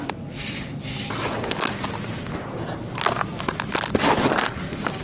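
Dry red dirt crumbled in the hands and falling back into a plastic tub: gritty crunching with a few sharp crackles and a hiss of sifting grains.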